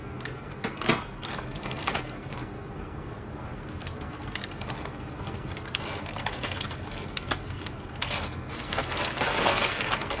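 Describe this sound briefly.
Plastic courier mailer crinkling and rustling as it is handled and opened with scissors, with a few sharp clicks and taps among the crackle. A steady low hum runs underneath.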